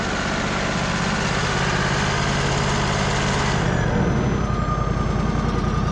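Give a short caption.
Wood-Mizer LT35 HD bandsaw sawmill's engine running steadily.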